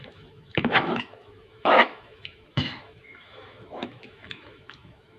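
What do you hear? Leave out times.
Close-up eating noises: chewing and mouth smacks, with short irregular clicks and scrapes of a spoon and fork on a plate.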